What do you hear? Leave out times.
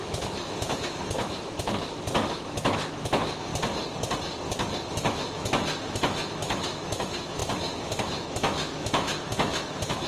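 Veneer clipper on a rotary peeling line cutting a ribbon of maritime pine veneer into sheets.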